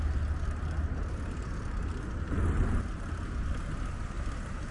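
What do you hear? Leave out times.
Steady low rumble of riding a bicycle: wind buffeting the microphone and tyre noise on the path.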